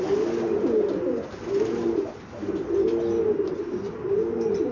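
Domestic pigeons cooing, several overlapping calls repeating steadily, each a short rise-and-fall coo.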